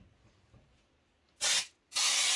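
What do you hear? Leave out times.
Compressed-air underseal gun spraying Upol Gravitex stone-chip coating from its bottle, a loud hiss.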